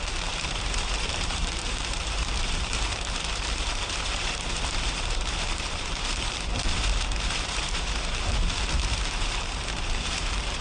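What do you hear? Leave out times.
Rain falling on the windshield and roof of a 2010 Toyota Camry driving on a wet highway, with steady tyre noise and low road rumble, heard from inside the cabin.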